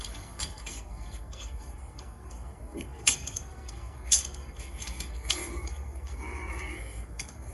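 Small metal parts being handled as a 3D printer's extruder is fitted to its metal mounting plate and an Allen key works a bolt: scattered small clicks and taps, with a little scraping about five seconds in. A steady low hum runs underneath.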